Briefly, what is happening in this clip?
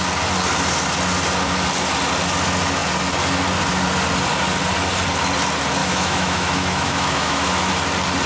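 Yanmar SA221 compact tractor's three-cylinder diesel engine running steadily under load, driving a PTO-powered rear finish mower cutting tall grass.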